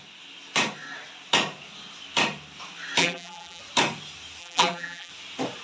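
Heavy curved cleaver chopping a trevally into pieces on a wooden log chopping block. There are eight sharp strikes, a little more than one a second, and the last one is lighter.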